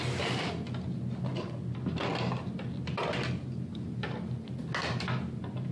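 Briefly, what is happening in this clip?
Scissors cutting the edge of a thin plastic stormtrooper shin piece.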